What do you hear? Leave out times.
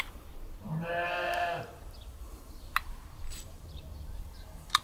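A metal spoon clicks sharply several times against a glass bowl.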